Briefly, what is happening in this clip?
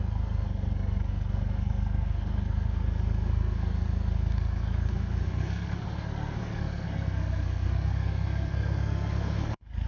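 Lifted off-road 4x4 pickup's engine running steadily under load as it crawls up a steep bank.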